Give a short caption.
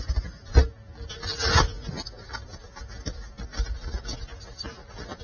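A small FPV quadcopter knocking against the floor as it comes to rest after a crash.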